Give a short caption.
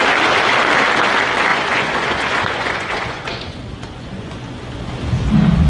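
Audience applauding.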